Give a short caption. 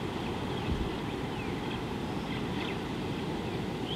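Steady low rumble of wind on an outdoor microphone, with faint scattered chirps and short whistles of small birds calling in the distance.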